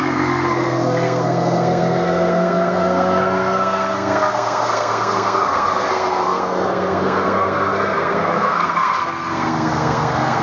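Several cars being driven hard past one after another, engines revving, their pitch rising and falling as they pass and shift. A brief dip in loudness comes about nine seconds in, between cars.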